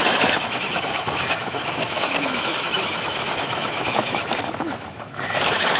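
Small electric motor and plastic gearbox of a toy tractor running with a steady high whir while it pulls a loaded trailer over sand. The whir drops about five seconds in, then picks up again just before the end.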